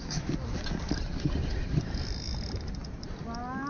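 Scattered knocks and light clatter of fishing gear being handled in a small fibreglass boat. A voice rises briefly near the end.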